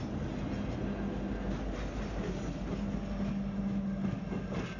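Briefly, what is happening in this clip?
Freight train rolling past: double-stack intermodal well cars clicking over the rail joints.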